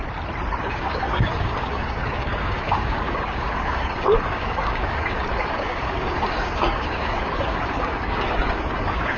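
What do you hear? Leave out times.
Small river's water trickling steadily, with repeated short low thumps and rustles close to the microphone.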